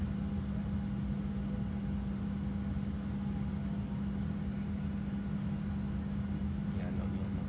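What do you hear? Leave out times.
Steady low drone inside a Southwest Airlines Boeing 737 cabin while the aircraft stands still, with faint passenger voices now and then.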